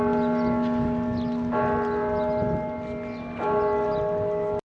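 Large church bell tolling: three strokes about two seconds apart, each ringing on over a steady low hum. The ringing cuts off suddenly near the end.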